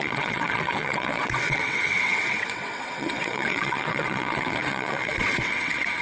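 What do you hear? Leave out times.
Scuba regulator breathing heard underwater.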